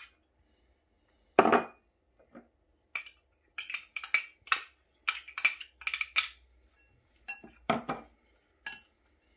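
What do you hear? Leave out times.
Metal spoon clinking and scraping against glass bowls as chopped vegetables are tipped into a glass mixing bowl: a run of irregular sharp clinks, some with a short glassy ring.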